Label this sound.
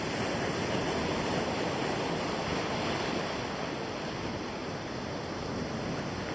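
ocean waves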